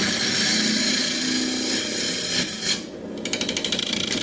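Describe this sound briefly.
A wood lathe turns a bowl blank while a gouge cuts the outside. The cutting noise stops and starts many times.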